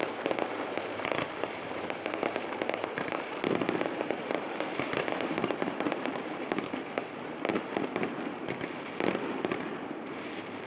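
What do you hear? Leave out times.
Fireworks display going off: a rapid, continuous stream of crackling bangs and pops.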